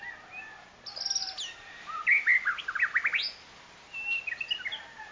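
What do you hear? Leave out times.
Songbirds chirping.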